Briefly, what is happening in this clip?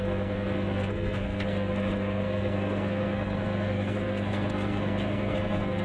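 Goggomobil microcar's two-stroke twin-cylinder engine running at a steady pace while driving, heard from inside the car.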